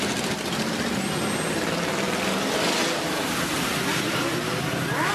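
Motorcycle engines running as the bikes pass in a procession, a steady drone, with one engine revving up near the end.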